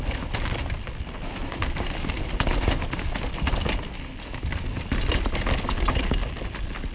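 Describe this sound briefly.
Downhill mountain bike ridden fast down a dirt singletrack: heavy wind rumble on the camera microphone, with tyres on dirt and the bike clattering over bumps in irregular knocks.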